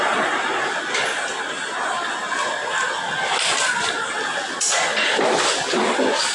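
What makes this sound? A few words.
hand tool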